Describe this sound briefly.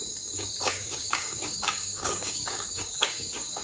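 Crickets chirring steadily, with scattered small clicks and soft taps of fingers handling leafy greens and a sticky braised pork ear.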